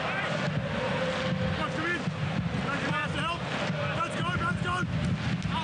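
Football stadium crowd: a steady din of many voices, with scattered individual shouts rising above it.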